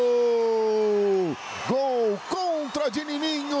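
Male football commentator's drawn-out goal cry: a long, loud held vowel that slowly falls in pitch and breaks off about one and a half seconds in, followed by several short shouted calls.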